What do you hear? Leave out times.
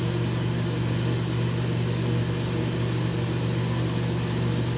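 Steady, unchanging hum of an electric fan motor running.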